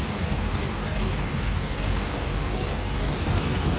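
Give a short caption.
Steady rushing noise of a moving truck heard from inside the cab in the rain.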